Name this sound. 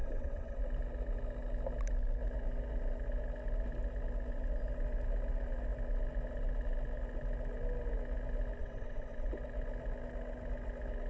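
boat engine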